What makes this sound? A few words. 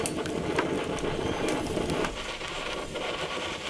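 green beans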